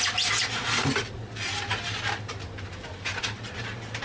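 Cardboard and plastic packaging rustling and scraping as a boxed coffee machine is unpacked by hand. The handling is loudest in the first second, with a sharp knock about a second in, then goes on as softer rustles.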